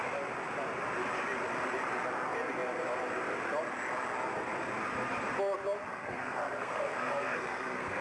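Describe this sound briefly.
Boeing Stearman biplane's radial engine running steadily at taxiing power, a low even hum.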